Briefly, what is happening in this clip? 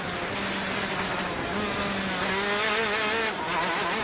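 TM K8 125cc two-stroke KZ shifter kart engine heard onboard at racing speed, its pitch climbing and dropping over and over as the kart accelerates and slows through the corners.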